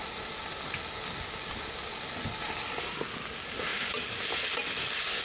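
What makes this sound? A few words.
stirring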